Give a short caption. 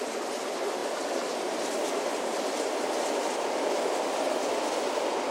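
Vintage passenger carriages rolling across a steel lattice truss bridge.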